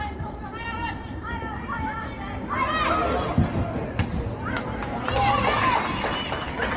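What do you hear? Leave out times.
Voices shouting and calling during a youth football match, some of them high children's voices.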